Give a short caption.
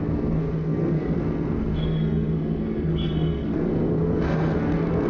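Supermoto motorcycle engines running steadily at low speed inside a concrete drainage pipe, with a constant low engine drone.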